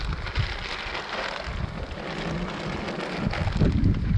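Wind buffeting the microphone with a low rumble, and a plastic bag crinkling and rustling as it is handled.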